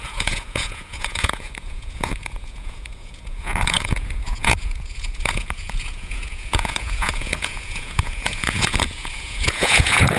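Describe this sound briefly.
Shallow surf washing and sloshing over sand, mixed with frequent short knocks and rubbing from the handheld action camera being moved about.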